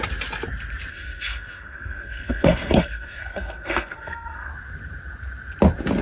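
Plastic plates being set down on a woven plastic table: two pairs of sharp knocks, about two and a half seconds in and again about five and a half seconds in. A faint steady high tone runs underneath.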